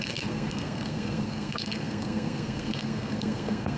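A person chewing a bite of pizza, with a few short crisp crunches of the crust; the loudest comes about one and a half seconds in.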